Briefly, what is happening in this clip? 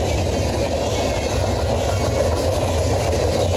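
Freight train of covered steel-coil cars rolling past at close range: a steady, loud rumble of steel wheels on the rails.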